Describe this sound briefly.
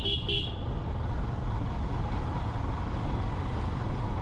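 Motorcycle riding at a steady pace, its engine and road noise running low and even.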